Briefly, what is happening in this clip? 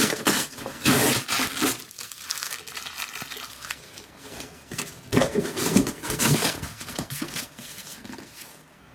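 Cardboard shipping case being opened by hand: tape tearing, cardboard rustling and scraping, with irregular knocks as the hobby boxes are pulled out and stacked.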